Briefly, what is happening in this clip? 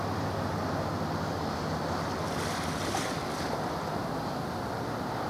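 Wind buffeting the microphone over choppy harbour water, with a low steady engine drone from the passing ships underneath.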